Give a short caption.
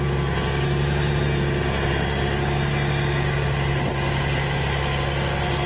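Challenger MT765C tracked tractor's diesel engine running steadily as it pushes silage up a clamp.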